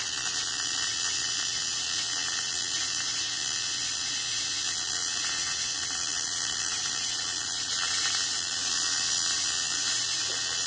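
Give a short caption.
AC TIG welding arc on aluminum buzzing steadily.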